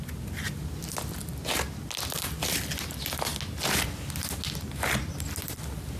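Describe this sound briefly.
Thick icing-and-clay slime being squeezed and folded in the hands, giving a run of sharp little clicks and pops as air pockets break.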